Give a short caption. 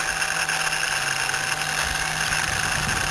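A motor running steadily under a constant rush of air.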